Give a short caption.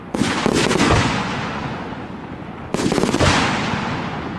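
Fireworks display.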